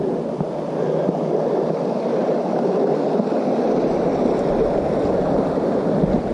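Creek water running over rocks, a steady rushing noise.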